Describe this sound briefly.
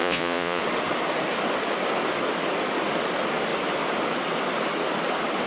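Steady rushing of a mountain stream running over rocks.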